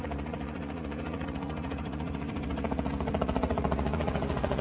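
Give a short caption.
Helicopter engine and rotor running steadily, its pitch shifting slightly, while fireworks mounted on it spray sparks.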